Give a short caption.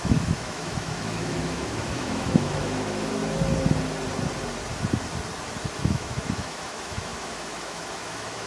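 Steady fan-like background noise, with scattered soft knocks and bumps from handling a hand mirror and mascara wand.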